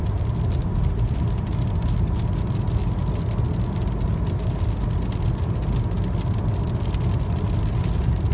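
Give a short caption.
Steady road noise inside a moving car's cabin: a low rumble from the tyres on wet pavement, with a faint steady high whine.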